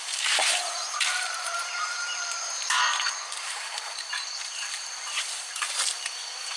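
Footsteps of a walker, a few steps in the first second or so, then a single sharp knock or crack about three seconds in, the loudest sound here. Crickets chirp steadily behind.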